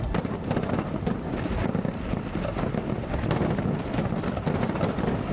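Fireworks going off in a dense, unbroken barrage of crackles and pops over a steady low rumble.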